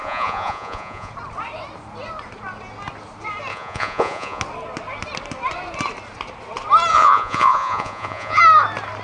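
Young ballplayers and spectators calling out and chattering, unintelligible, with louder high-pitched shouts about six and a half and eight and a half seconds in.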